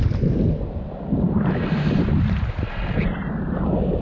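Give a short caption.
Shallow seawater sloshing and lapping around rocks close to the microphone, with wind rumbling on the mic.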